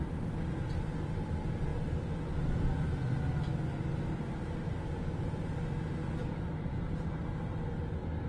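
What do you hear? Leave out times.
Diesel engine of a MAN NL323 Lions City Euro 6 city bus running as the bus drives, a steady hum whose pitch rises and falls as it goes.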